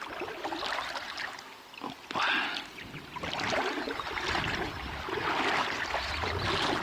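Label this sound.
outdoor ambience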